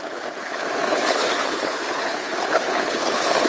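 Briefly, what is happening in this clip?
Snowboard sliding over groomed snow: a steady scraping hiss of the board's base and edges on the snow.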